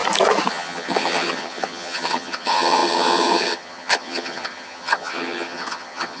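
A camera's zoom motor whirring for about a second, amid small handling clicks, with one sharp click a little over three and a half seconds in.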